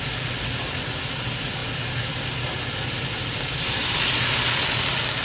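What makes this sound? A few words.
wok sizzle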